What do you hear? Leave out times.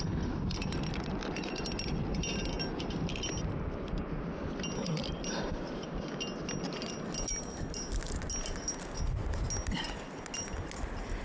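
Metal climbing gear racked on a harness, carabiners and nuts, clinking and jingling in many small chinks as the climber moves up the rock, over a low rumble of wind on the microphone.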